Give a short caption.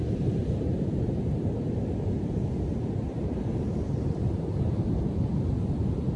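Storm-driven ocean surf breaking offshore and washing up the beach, a steady low rumble of waves with no pause.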